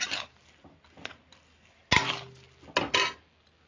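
Steel spatula scraping and knocking against a metal kadhai while stirring mashed potato masala: a few short scrapes, with a sharper clank about two seconds in that rings briefly.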